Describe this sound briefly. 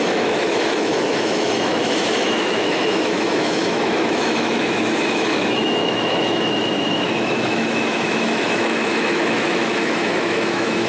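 R160 New York City subway train pulling into the station, its wheels and cars running loud and steady past the platform.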